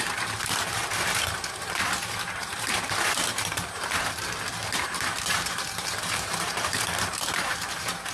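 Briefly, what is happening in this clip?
Steel marbles running through a Gravitrax plastic marble run: a continuous rolling rattle along the rails and tracks, with frequent sharp clicks as the balls drop onto and knock against the plastic pieces.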